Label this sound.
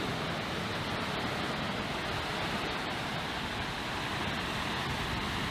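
ocean waves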